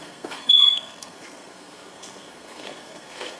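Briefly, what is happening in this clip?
Close-up chewing and crunching of lettuce-wrapped tacos, with soft mouth clicks throughout.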